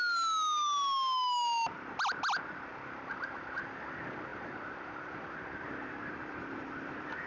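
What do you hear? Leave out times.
Emergency sirens of an ambulance escort.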